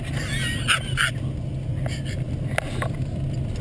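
Buick LeSabre engine running hard under load, heard from inside the cabin as the car ploughs through deep snow, with snow and brush spraying and knocking against the body and windshield. A couple of short high-pitched sounds cut in about a second in.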